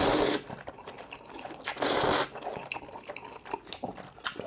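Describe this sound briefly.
Close-miked chewing of curry ramen noodles: a dense run of small wet mouth clicks and smacks.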